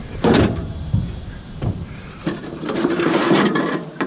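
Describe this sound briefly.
Scrap metal being shifted and loaded by hand.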